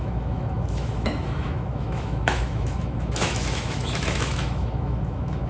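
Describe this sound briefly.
Spatula scraping creamy egg-yolk filling out of a ceramic bowl and a plastic zip-top bag crinkling as it is held open and filled, with a couple of light knocks against the bowl, over a steady low hum.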